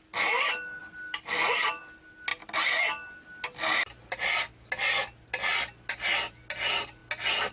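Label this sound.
metal file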